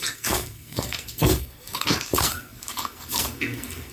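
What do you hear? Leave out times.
Hands kneading a large mass of wet bread dough in a metal basin.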